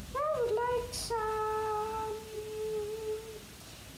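A girl's voice humming a short tune without words: a few quick notes that rise, then one long held note that fades out near the end.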